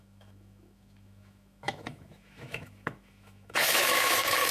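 A few light knocks. About three and a half seconds in, an electric coffee grinder starts up and runs loudly and steadily, grinding whole spices and almonds into powder.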